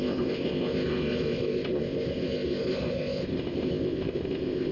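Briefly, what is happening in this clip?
Dirt bike engine heard up close from on board, revving up and down over and over as it is ridden along a rough woodland trail.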